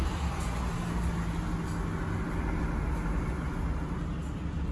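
Pickup truck engine and exhaust running at a steady cruise, heard from inside the cab while driving, with a strong low rumble and road noise.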